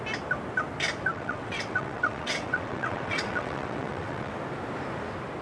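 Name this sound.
bird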